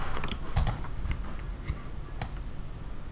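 A few sharp, spaced-out clicks from a computer mouse and keyboard, the clearest about half a second in and again past halfway, over a faint low hum.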